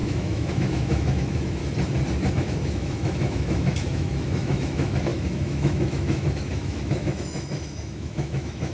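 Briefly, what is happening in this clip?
Container freight train's flatcars rolling past at close range.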